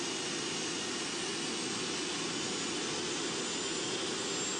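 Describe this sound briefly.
MTT Y2K Superbike's Rolls-Royce Allison 250 gas turbine running just after start.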